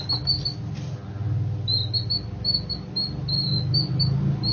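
Domestic chicks peeping: a quick run of short, high peeps, a pause of about a second, then a steady string of peeps several a second.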